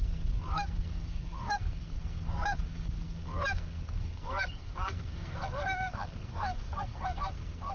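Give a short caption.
A flock of geese honking, returning to the pond.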